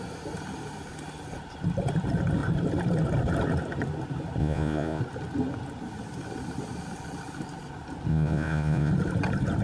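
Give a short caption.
Underwater diver's breathing through a scuba regulator, recorded on the camera.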